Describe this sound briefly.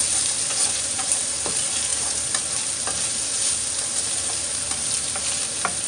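Ground beef and chopped onion sizzling in hot oil in a frying pan while being stirred with a spatula, a steady high hiss with scattered light clicks of the spatula against the pan.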